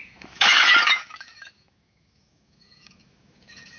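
Stacked roof tiles smashed by a heavy blow: a sudden loud crash of shattering tiles and clattering shards about half a second in, dying away within about a second. A single sharp knock near the end.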